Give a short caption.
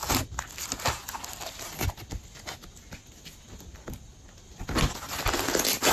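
Hands kneading, pressing and stretching glossy slime, making irregular sticky clicks, pops and squelches, with two short lulls.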